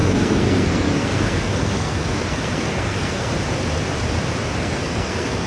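Steady, even rushing noise with no distinct events, a little louder in the first second.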